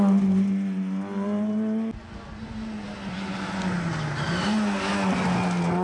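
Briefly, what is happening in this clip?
Peugeot 106 S16 rally car's 1.6-litre 16-valve four-cylinder engine at high revs, climbing in pitch through each gear with brief drops at the gear changes, over two passes.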